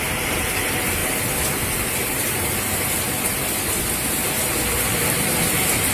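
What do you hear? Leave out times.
Heavy rain falling steadily, an even unbroken hiss.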